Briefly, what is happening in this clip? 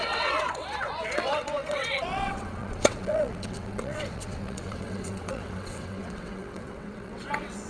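Tennis-court ambience.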